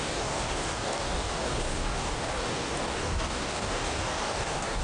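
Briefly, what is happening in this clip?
Small twig-and-brush campfire burning with a steady hiss and a few sharp crackles and snaps.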